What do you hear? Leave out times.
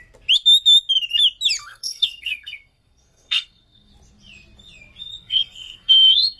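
Oriental magpie-robin singing in loud bouts of quick, varied whistles and chattering notes, with short pauses between bouts.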